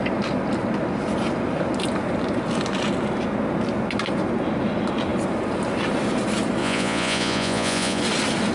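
A person chewing a mouthful of a chicken tender hot dog with slaw, with soft wet clicks and a brief louder crunch about four seconds in, over a steady hum in a car cabin.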